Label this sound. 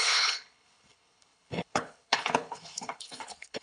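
vape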